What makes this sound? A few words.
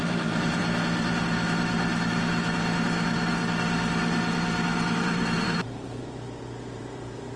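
lathe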